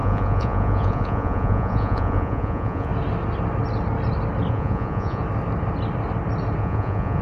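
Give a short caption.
Class 43 HST power car's diesel engine idling steadily.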